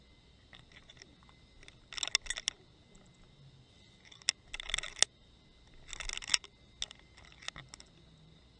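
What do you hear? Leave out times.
Underwater camera housing on a bottom fishing rig: sharp clicks and short scratchy scraping bursts as the rig knocks and shifts, over a faint steady high whine.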